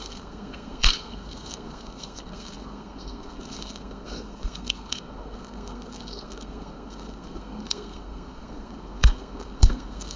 Klöpfblumen auf Handrücken, typische Alpblume
Chlöpfblueme zum verchlöpfe uf dr Alp im Wallis.